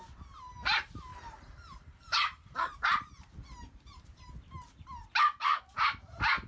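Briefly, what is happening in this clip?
Doodle puppies barking in high, sharp yips, coming in short clusters of two to four barks with brief gaps between.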